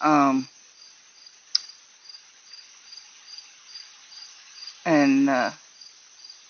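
Crickets chirping in a steady, even rhythm, about three high chirps a second. A woman's voice sounds briefly twice, near the start and about five seconds in.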